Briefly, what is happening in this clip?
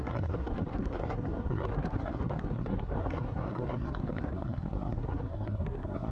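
Wind rushing over the microphone, with a 1981 Honda CB750 Custom's four-cylinder engine running underneath as the motorcycle rides along.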